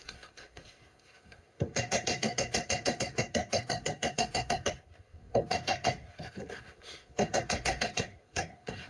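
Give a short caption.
Ball-pein hammer tapping rapidly on gasket paper laid over a two-stroke engine cylinder's flange, cutting out a new gasket by hammering the paper against the metal edge.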